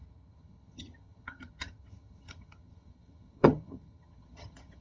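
Small clicks and taps of things being handled on a table, with one loud knock about three and a half seconds in, an object set down on the table.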